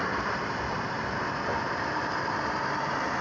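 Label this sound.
truck engine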